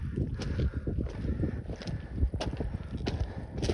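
Footsteps on a loose, rocky trail: an irregular run of crunches and scrapes of shifting stones underfoot, with sharp clicks of rock striking rock.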